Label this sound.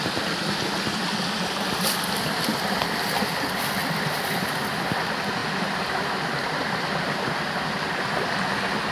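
stream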